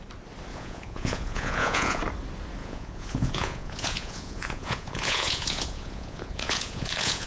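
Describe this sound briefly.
Parchment paper crinkling and rustling in several short spells as gloved hands handle the baking-paper lining around a pressed graham-cracker crust.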